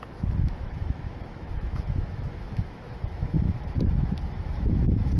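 Wind buffeting the phone's microphone in uneven gusts, heaviest in the second half. No horn sounds.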